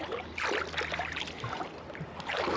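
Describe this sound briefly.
Shallow river water splashing and sloshing as a person wades in, in three surges.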